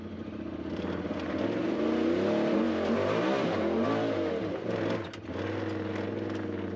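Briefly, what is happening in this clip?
Side-by-side UTV engine running.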